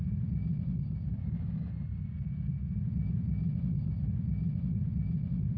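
Jet airliner taking off: a steady, loud, low engine rumble with a thin, high, unchanging whine on top.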